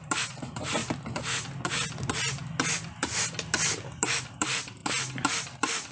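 Rhythmic scratchy rubbing, about three strokes a second, over a low steady hum.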